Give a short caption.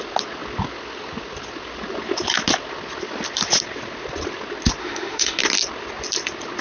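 Plastic packing wrap and tape on a cardboard parcel being cut with scissors and pulled off.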